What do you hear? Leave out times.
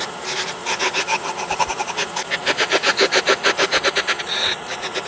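Wooden box pieces pressed against a spinning cloth buffing wheel on a lathe while being polished: a faint, rapid, rhythmic rubbing and scratching.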